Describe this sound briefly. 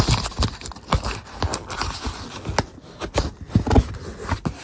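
Cardboard shipping box being opened by hand.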